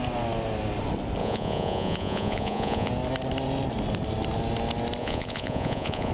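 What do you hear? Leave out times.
Rotax DD2 kart's 125cc two-stroke engine under racing load.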